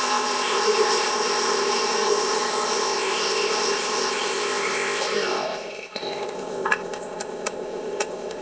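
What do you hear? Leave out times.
Toro walk-behind stump grinder's small gasoline engine running at full speed while its cutting wheel is swept across a stump, the pitch wavering slightly under load.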